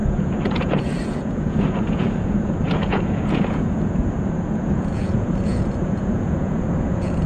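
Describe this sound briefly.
A fishing reel being wound in while a hooked fish is played toward a small boat, over a steady low hum and a steady high whine. A few sharp clicks and knocks stand out.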